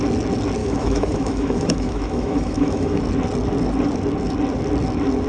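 Wind and road noise from a bicycle ridden at about 24 mph: a steady rush of air over the microphone mixed with the whir of tyres rolling on asphalt, and a single click about one and a half seconds in.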